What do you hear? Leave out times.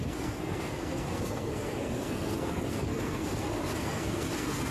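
CSX intermodal freight train's double-stack container cars and trailer flatcars passing close by at speed, their steel wheels running on the rails.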